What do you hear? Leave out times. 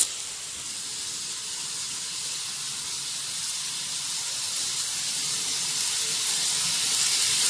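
N-gauge model N700 series Shinkansen train running on its track.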